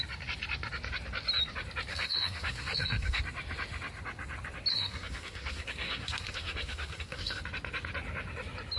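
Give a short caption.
A dog panting steadily close by, with short high chirps now and then.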